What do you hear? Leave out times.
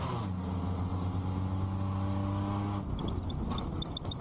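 2005 Pontiac Grand Prix's engine heard from inside the cabin, running hard under throttle, its pitch dropping away and climbing back up several times as the throttle is lifted and reapplied.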